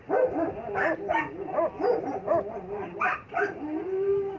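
Dog yipping and whining excitedly in quick short calls, several a second, with one longer steady whine about three and a half seconds in.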